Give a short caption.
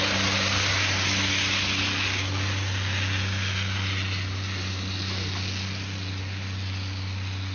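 A tractor's engine runs at a steady working pitch, powering a McHale Fusion 3 round baler-wrapper that is picking up and baling hay.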